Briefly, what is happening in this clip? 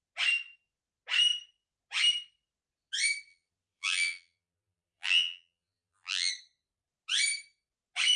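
Indian ringneck parakeet calling.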